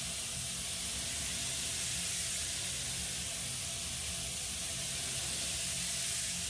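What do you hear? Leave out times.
Neiko 31207A HVLP mini gravity-feed spray gun hissing steadily as it sprays paint.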